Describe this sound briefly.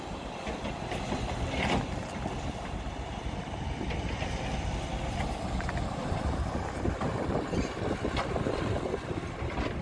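Loaded diesel dump truck driving slowly over rough ground: a steady engine rumble, with the steel dump body rattling and giving occasional clanks.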